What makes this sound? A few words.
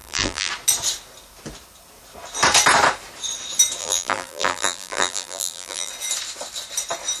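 dog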